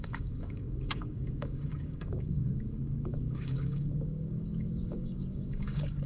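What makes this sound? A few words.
fishing lure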